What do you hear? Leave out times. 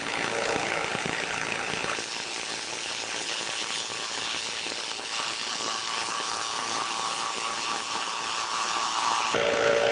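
DeWalt 12V brushless impact driver hammering continuously as it drives a long screw into a dense wood stump, labouring against the tough wood.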